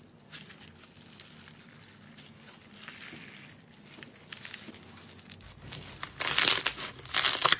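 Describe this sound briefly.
Slime and brittle pieces being pressed, torn and crushed by hand: irregular bursts of crackling and tearing.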